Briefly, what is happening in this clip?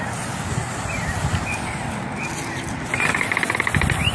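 Birds chirping outdoors, short high calls scattered throughout.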